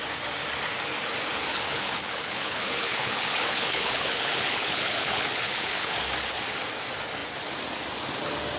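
Small woodland stream rushing over a low cascade of stones, a steady noise of running water that grows a little louder in the middle.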